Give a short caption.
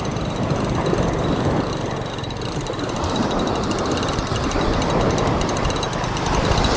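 Shimano Stella spinning reel being cranked, its gears whirring with a fine rapid ticking, over the wash of small surf breaking on the beach.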